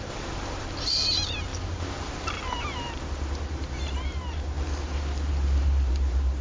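Two-week-old Siamese kittens mewing: one loud high-pitched mew about a second in, then two fainter short mews that fall in pitch. Under them a low steady rumble grows louder near the end.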